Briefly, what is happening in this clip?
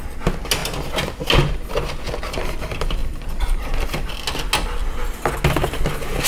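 Hard plastic terrain sprues being handled, clicking and knocking against each other and the table at an irregular pace.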